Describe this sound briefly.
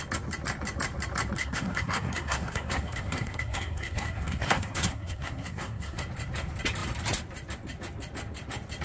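Economy 1.5 horsepower single-cylinder antique gas engine running: a fast, even clicking.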